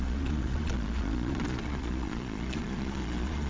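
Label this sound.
boat motor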